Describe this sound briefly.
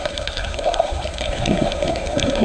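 Water sloshing and gurgling around a camera held underwater, with scattered clicks throughout.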